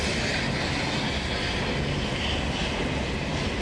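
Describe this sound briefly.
Empty freight wagons of a long train rolling slowly past on the rails, with a steady rumble and clickety-clack of wheels over rail joints.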